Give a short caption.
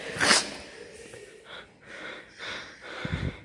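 Hushed, breathy human sounds close to the microphone.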